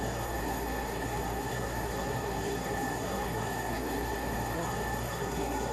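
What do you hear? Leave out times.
1986 Lennox G14 Pulse gas furnace running.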